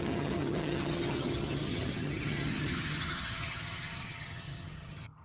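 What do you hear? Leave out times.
Race snowmobile engine pulling away from the starting line.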